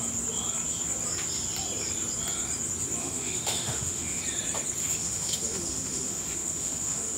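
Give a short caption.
Crickets chirring in a steady, unbroken high trill.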